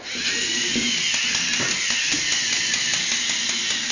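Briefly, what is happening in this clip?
LEGO Mindstorms NXT robot's geared electric motors whirring in a high, drill-like whine, stopping and starting several times as the robot drives and works its arms.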